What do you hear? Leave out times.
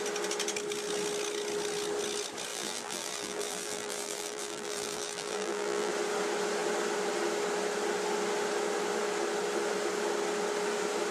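Wood lathe turning an oak blank: a steady motor hum under a turning tool cutting the wood.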